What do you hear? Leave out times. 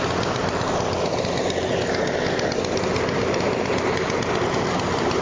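Engine-driven portable rice thresher running steadily while stalks are fed in, a dense mechanical rattle with a fast run of small ticks over a low steady hum.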